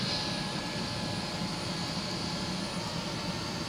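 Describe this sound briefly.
Power sunroof of a 2005 Hummer H2 sliding closed, its electric motor whirring steadily over a low hum.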